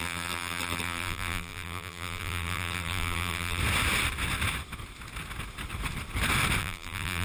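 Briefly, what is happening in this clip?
Storm wind buffeting the microphone, with rough sea rushing and breaking along a sailing yacht's hull.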